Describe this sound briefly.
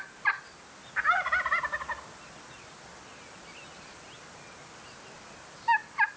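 Wild turkey calling: a run of sharp, evenly spaced hen-style yelps.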